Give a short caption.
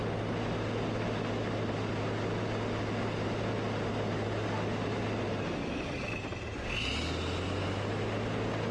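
Diesel engine of a tracked earthmoving machine running steadily.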